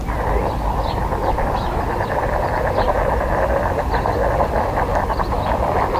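Small waves lapping and splashing against a stone lake edge, a dense fine crackle, over a low wind rumble on the microphone, with a few faint bird chirps.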